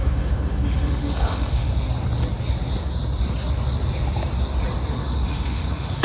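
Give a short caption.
Crickets chirping steadily at night over a low rumble.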